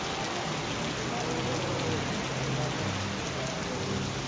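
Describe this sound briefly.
Pouring rain falling steadily and pattering on wet walkways.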